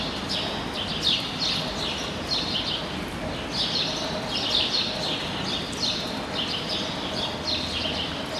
birds in courtyard during rain
birds, courtyard, rain, rome, italy